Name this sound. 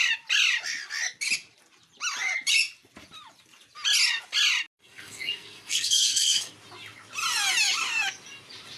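parakeet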